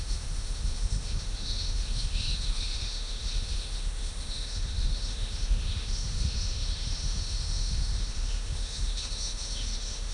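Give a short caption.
Outdoor grassland ambience: many small chirps of birds and insects in a high band that swells and fades in waves, over a steady low rumble.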